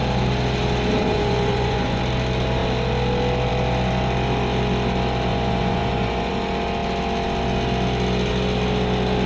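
Heavy diesel engine running steadily, with a steady whine over its hum.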